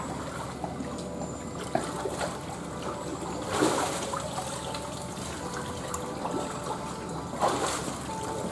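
Water trickling and sloshing as a Malayan tapir wallows in a shallow pool, with louder splashes about three and a half seconds in and again near the end as it rises to its feet.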